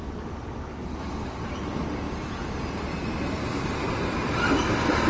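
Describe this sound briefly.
Metro-North M-8 electric multiple-unit commuter train approaching and passing at speed.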